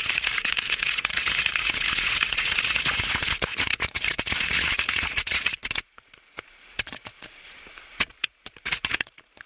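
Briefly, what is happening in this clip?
Waterfall water splashing straight onto the microphone.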